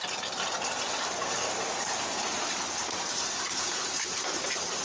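Chevrolet 327 small-block V8 idling, heard at its tailpipe as a steady exhaust note, with a few scattered clicks.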